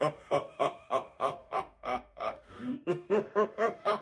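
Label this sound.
laughter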